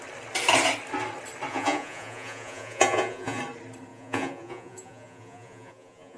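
A metal spoon stirring and scraping half-cooked rice in a large metal pot, then a metal lid set on the pot to seal it for dum steaming, with several sharp metallic clanks.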